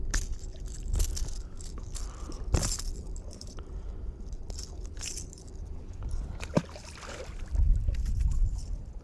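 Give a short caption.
Clicking and jingling of a lipless crankbait's treble hooks and built-in rattle as it is worked out of a bass's mouth by hand, over a steady low wind rumble on the microphone.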